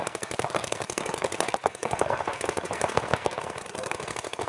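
Paintball marker fire: rapid, continuous strings of shots, many per second, going on without a break.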